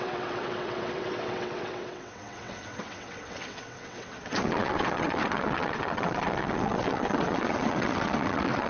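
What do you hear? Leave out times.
Refuse truck's bin lifter working: motorised whirring as wheelie bins are lifted and tipped.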